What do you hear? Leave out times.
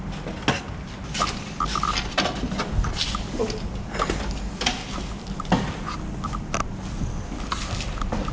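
Scattered, irregular light clicks and knocks from handling things around the car.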